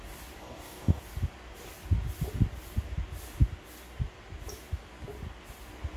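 A person gulping and swallowing broth straight from a bowl, low irregular gulps about once or twice a second. Near the end comes one sharp knock, the bowl set down on the table.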